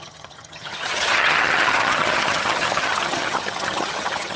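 Hand-cut potato fries deep-frying in a pot of hot oil, sizzling hard with dense crackling. The fries are still a little wet, so the oil foams up in a vigorous boil. The sizzle swells about a second in.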